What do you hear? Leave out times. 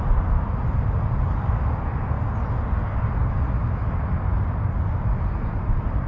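Steady wind rumble on the microphone, with a Daiwa Caldia spinning reel being cranked to retrieve the lure.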